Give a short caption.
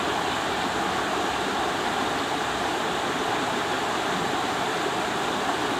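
Steady rushing of a shallow river flowing over a stony riffle.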